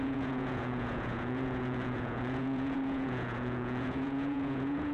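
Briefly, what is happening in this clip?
E-Flite Park 450 brushless motor spinning an APC 7x5e pusher propeller on a Multiplex Easy Star II, heard from the plane's onboard camera as a loud buzzing drone over a rush of air.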